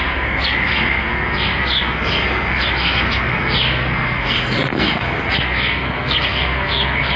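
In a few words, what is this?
bird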